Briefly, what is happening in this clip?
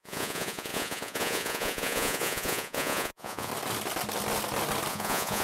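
A long string of firecrackers going off in a loud, rapid, continuous crackle of bangs, broken by two short gaps.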